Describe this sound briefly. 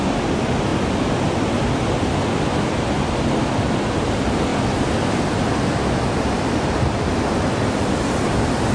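Steady roar of ocean surf breaking, an even rushing noise that does not let up.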